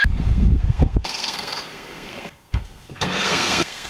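A sharp click, then bedding rustling and a low thump as someone climbs onto a bed with loose sheets.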